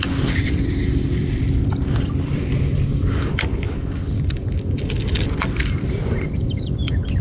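A steady low hum with a few sharp, brief clicks or knocks over it: one just after the start, a louder one in the middle and another two seconds later.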